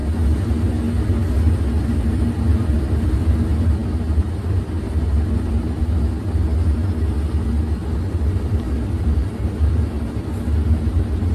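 Steady machinery drone of spinning frames running in a textile mill: an even hum with a low tone held throughout.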